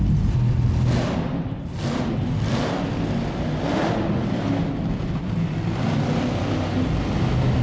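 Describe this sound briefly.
A monster truck's engine running loud and revving as the truck drives around a dirt arena floor.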